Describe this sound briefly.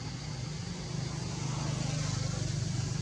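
Steady outdoor background noise.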